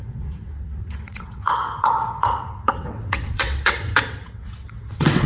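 A run of about eight light clicks and short metallic pings over two and a half seconds as a small knife works at a red onion being peeled and trimmed, then a brief rustle near the end.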